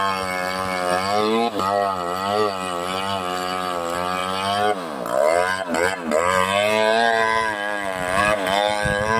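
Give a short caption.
Chainsaw running under load in a felling cut through a large tree, its engine pitch wavering and dropping sharply several times as the chain bogs down in the wood.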